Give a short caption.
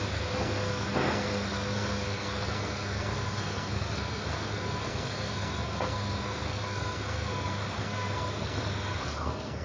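COSMO robotic sanding cell at work: the robot arm's sanding head runs on a cabinet door with its vacuum dust extraction, a steady mechanical whine and hiss.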